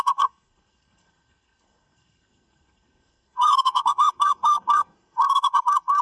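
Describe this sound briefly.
Zebra dove calling.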